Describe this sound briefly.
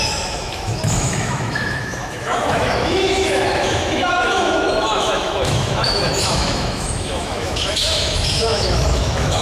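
Futsal match in a large, echoing sports hall: players' shouts and calls, with the ball being kicked and bouncing on the hard court floor.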